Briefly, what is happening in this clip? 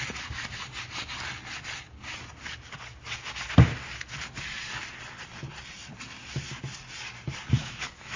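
Paper towel damp with rubbing alcohol rubbed and scrubbed over an AR-15's receiver and barrel, degreasing the metal before painting. The rubbing is continuous, with a few soft knocks scattered through it.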